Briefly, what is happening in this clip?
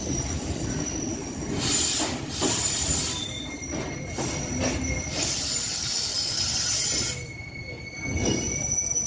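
Passenger train running along the rails, heard from an open door, with high-pitched wheel squeal coming and going several times as it runs in toward a station platform.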